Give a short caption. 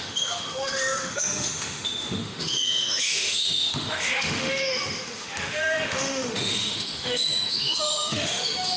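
Live basketball play on a hardwood gym court: the ball dribbling and bouncing, sneakers squeaking in short high chirps, and players and spectators calling out indistinctly.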